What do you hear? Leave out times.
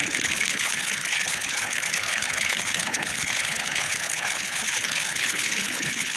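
Many plastic balls rolling and clattering down translucent plastic marble-run tracks, a continuous dense rattling rumble.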